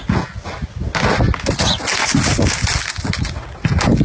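A horse's hooves on snow-covered ground as it pushes a large ball, with a dense run of knocks and scuffs in the middle.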